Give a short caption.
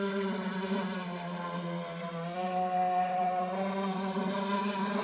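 T2M Barracuda RC model boat with a brushless electric motor, running across the water.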